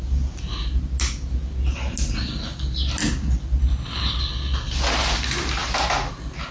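Miele W5873 front-loading washing machine at the very end of its final spin, the drum coming to rest with a faint low hum. A few sharp clicks come through, the loudest a little under three and a half seconds in, and a soft rush of noise lasts about a second and a half near the end.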